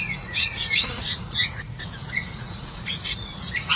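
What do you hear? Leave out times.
Red-vented bulbul nestlings begging for food: rapid, high-pitched chirping repeated almost without pause, with a few short breaks.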